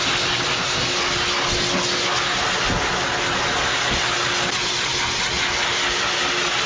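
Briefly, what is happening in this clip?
Twin-hose high-velocity pet force dryer blowing steadily, a continuous rush of air over a constant motor hum, as it dries a freshly bathed dog's thick double coat.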